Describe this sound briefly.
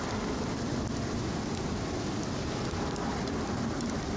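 Steady rain-like hiss of roadside noise by a wet, snow-covered highway, with a faint hum running through it.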